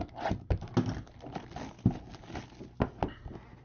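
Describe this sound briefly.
Cardboard trading-card hobby box and its packaging handled and opened by hand.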